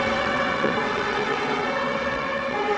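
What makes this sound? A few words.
fire engine siren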